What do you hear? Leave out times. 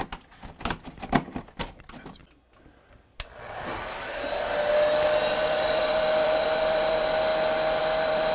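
A screwdriver chipping and scraping ice off a frosted refrigerator evaporator coil: a quick, irregular run of clicks and scrapes.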